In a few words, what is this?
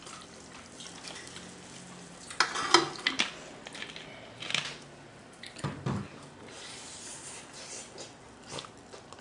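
water pouring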